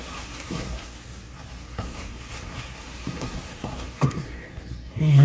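Near quiet: a faint steady hiss with a few soft ticks, then a man's voice starts just before the end.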